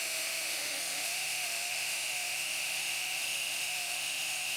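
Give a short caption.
Stihl 088 Magnum 120cc chainsaw at full throttle, cutting through wood.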